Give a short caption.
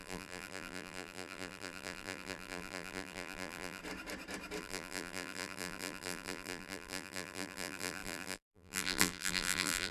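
A fine-bladed jeweller's saw cutting thin brass sheet in quick, even back-and-forth strokes as the last part of the cut is finished.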